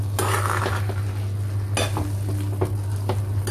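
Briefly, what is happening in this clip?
Metal spatula stirring and scraping grated dried coconut through bubbling, sticky sugar syrup in a kadhai, with a faint sizzle.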